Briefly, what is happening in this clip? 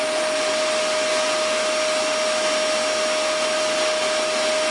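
Vacuum cleaner running steadily: a constant motor whine over a rushing hiss of air.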